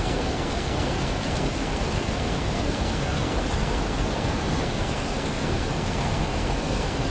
Kolín, Czechia, dam and train
14 August 2017, 22:00